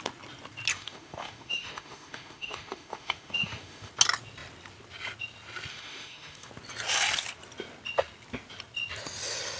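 Close-miked eating by hand: wet chewing and lip smacks on curry, meat and rice, in a run of small clicks, with two longer noisy stretches, one about seven and a half seconds in and one near the end.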